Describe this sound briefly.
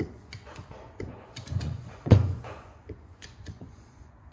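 Hand-pumped hydraulic crimper being worked to crimp a lug onto 1/0 battery cable: irregular runs of small clicks as the handle is pumped.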